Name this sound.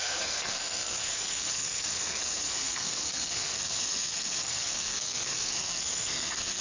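steam locomotive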